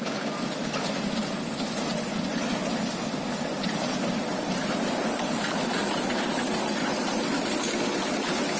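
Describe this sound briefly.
Narrow-gauge forest railway passenger train passing close by, its wheels clicking over the rail joints.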